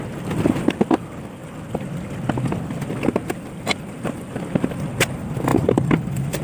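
Irregular clicks and knocks of hands working at the plastic underside of a car's front bumper, handling its screws and clips.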